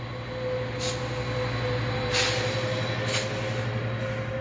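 Diesel train running with a steady low engine hum and a held tone, and three short hisses of air from its brakes about one, two and a half, and three and a half seconds in.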